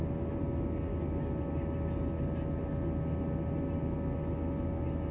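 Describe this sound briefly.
Cabin noise of an Airbus A320-family airliner climbing after take-off: the jet engines' steady roar with a constant hum and several steady whining tones over it.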